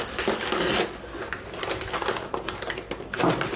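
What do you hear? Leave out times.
Crumpled brown kraft packing paper rustling and crinkling in irregular bursts as hands dig through it inside a cardboard box.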